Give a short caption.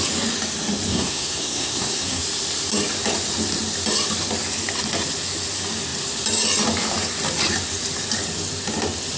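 Browned potato cubes frying in mustard oil in a karahi, giving a steady sizzle. A metal spatula scrapes and clicks against the pan as the pieces are stirred and lifted out, with a few louder knocks now and then.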